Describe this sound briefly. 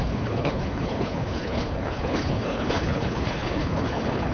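Freight boxcars rolling past close by: a steady rumble of steel wheels on the rails.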